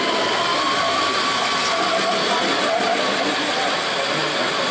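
Radio-controlled scale model truck driving: a steady mechanical whine over a hiss, the pitch wavering slightly.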